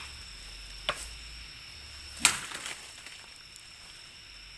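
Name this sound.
knocking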